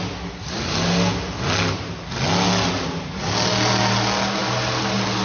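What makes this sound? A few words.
monster truck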